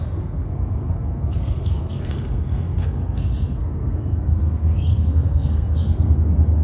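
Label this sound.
bird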